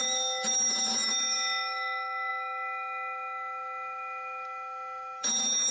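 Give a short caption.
Phone ringtone.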